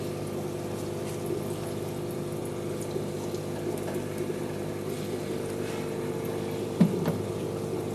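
Aquarium internal filter running: a steady electric hum with water bubbling and trickling at the surface. A single thump sounds about seven seconds in.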